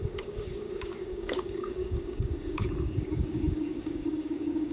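A steady low hum under an uneven low rumble, with a few sharp clicks, the loudest about one and a half and three seconds in.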